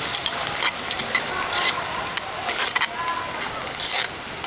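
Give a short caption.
Canned tomatoes and onions frying in a hot cast-iron pot.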